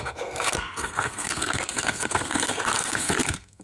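Foil blind-bag pouch crinkling and being torn open by hand, a dense run of sharp crackles that stops about three and a half seconds in.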